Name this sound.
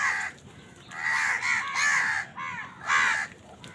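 crow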